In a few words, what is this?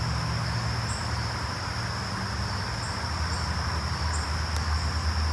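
insects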